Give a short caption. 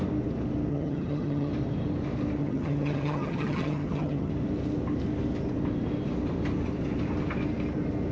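Takeuchi TB2150 excavator running steadily while digging, its diesel engine and hydraulics making a constant drone with a held hum.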